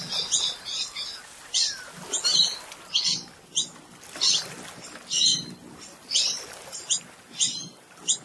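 Small birds calling: a string of short, high chirps about once or twice a second, which stop near the end.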